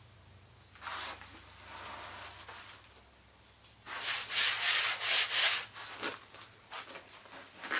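A hand rubbing and sweeping loose foundry greensand across a flat moulding board, loudest in a quick run of about six strokes from around three and a half seconds in. Lighter scraping follows, with a single knock near the end as a metal moulding flask is set down on the board.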